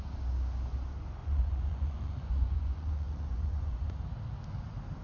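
Twin-engine jet airliner passing high overhead: a deep, uneven rumble that eases slightly after about four seconds.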